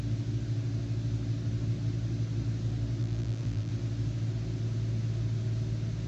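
Steady low hum with a faint hiss underneath, unchanging throughout: background noise picked up by the recording microphone.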